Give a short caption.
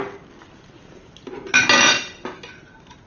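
Metal fork clinking and scraping against a ceramic plate of noodles.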